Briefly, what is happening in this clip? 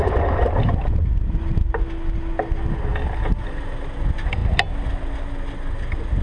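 Harley-Davidson Sportster XL883's air-cooled V-twin idling.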